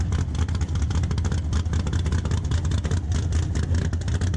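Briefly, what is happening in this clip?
Big-block Camaro drag car running loud and steady at the starting line.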